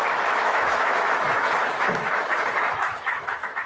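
Audience applauding, dense at first and thinning into scattered separate claps in the last second or so.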